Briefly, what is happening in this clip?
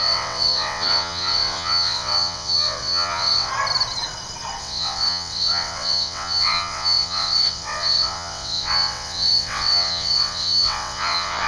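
A pack of beagles baying in the distance as they run a rabbit, many voices overlapping without a break.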